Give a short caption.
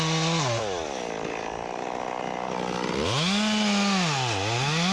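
Chainsaw at full throttle cutting through the dead, dry trunk of a mountain ash, its pitch sagging and wavering as the chain bites.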